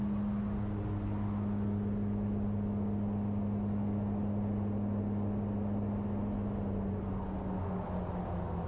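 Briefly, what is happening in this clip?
Twin Garrett TPE331 turboprop engines of a BAe Jetstream 32, heard from inside the cockpit during the landing roll: a steady engine and propeller drone with two low tones.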